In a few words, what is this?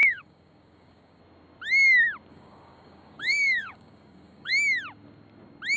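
kitten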